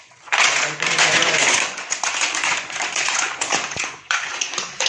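Clear plastic toy packaging crinkling and rustling in hand as a bag is opened, with many small sharp crackles.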